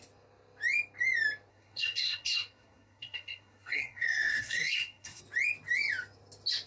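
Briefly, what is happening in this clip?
Male cockatiel repeatedly calling to his mate.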